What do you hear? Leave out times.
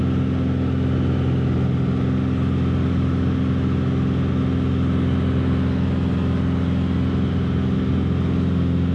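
Passenger airliner's engines heard inside the cabin, a steady loud drone with a low hum, during the climb just after takeoff.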